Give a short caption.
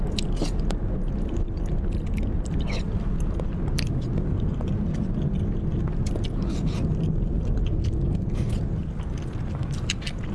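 Close-miked eating: a person biting and chewing soft food, with many short wet clicks and smacks, over a steady low hum.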